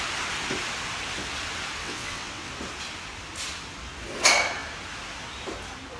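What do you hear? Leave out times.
A heavy barbell squat set: a few knocks and clanks of the loaded barbell and plates.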